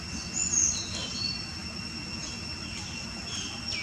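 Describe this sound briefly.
Outdoor ambience: a steady insect drone holding two high pitches, with scattered bird chirps.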